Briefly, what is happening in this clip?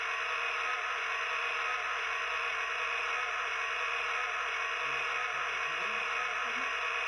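Sound system of a Lionel LionChief Plus E33 O gauge electric locomotive playing its RailSounds electric-engine sound, a steady unbroken hum and whir that holds the same level throughout.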